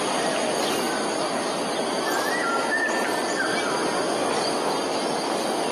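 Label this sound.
birds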